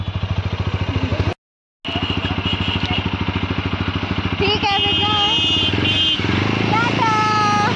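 Motorcycle engine idling with a fast, even low pulse, cut off for about half a second near one and a half seconds in. Voices call out in drawn-out tones over it from about four and a half seconds in.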